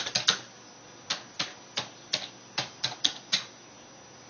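Keys being typed on a computer keyboard: single sharp clicks, irregularly spaced, coming in small bunches with pauses of up to a second between them.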